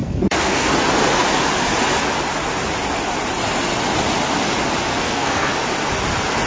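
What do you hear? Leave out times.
Small sea waves breaking and washing over the sand at the water's edge: a loud, steady hiss of surf.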